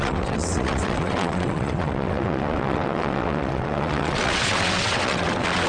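Wind buffeting the microphone of a phone carried on a moving motorcycle, over engine and road noise. A louder rushing hiss swells for a couple of seconds midway.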